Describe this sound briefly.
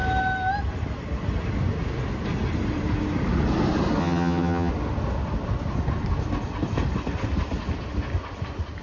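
Passenger coaches of a steam-hauled train rolling past at low speed: a steady rumble and rattle of wheels on the rails, growing louder.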